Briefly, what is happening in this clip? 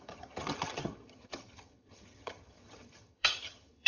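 Plastic cling wrap being torn from its box and pressed around a bowl's rim, crinkling and crackling.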